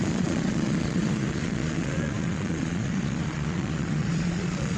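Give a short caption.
A motor running nearby, a steady low drone.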